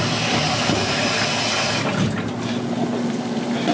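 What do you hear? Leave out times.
Raw octopus being squished and rubbed in a steel bowl.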